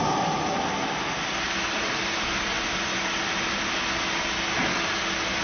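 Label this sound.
steam locomotive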